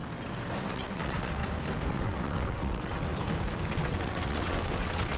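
Heavy diesel machinery running with a low rumble that grows louder about one and a half seconds in, as a chain pulls a bulldozer track over its track frame.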